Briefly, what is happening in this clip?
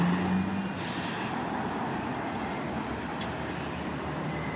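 Steady road traffic at a busy intersection: buses, minibuses and cars idling and moving off, with a low engine hum under continuous road noise.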